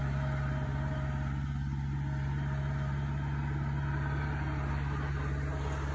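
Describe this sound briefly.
Heavy construction machine's diesel engine running steadily at an even speed, a low, unchanging drone with no revving.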